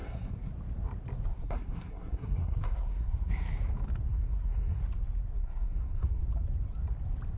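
Wind buffeting the microphone on an open boat, a loud unsteady low rumble that swells about two and a half seconds in, with scattered light ticks. A brief high tone sounds once near the middle.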